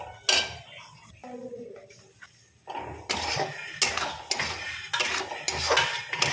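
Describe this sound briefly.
Metal spatula scraping and clanking against a steel kadhai, stirring tomato pieces through a thick masala in quick irregular strokes, with a couple of brief pauses.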